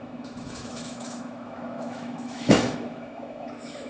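Pieced fabric table-runner top being handled and held up, rustling softly, with one sharp rustle of the fabric a little under three seconds in; a steady low hum runs underneath.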